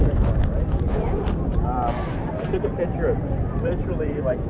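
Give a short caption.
Wind buffeting the microphone as a steady low rumble.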